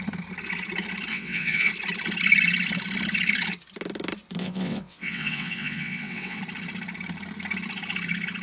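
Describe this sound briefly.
An electric power tool's motor running with a steady hum and a hissing grind, the kind made by abrasive working metal.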